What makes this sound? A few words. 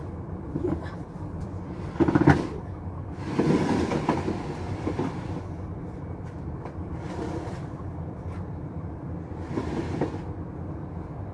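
handling noise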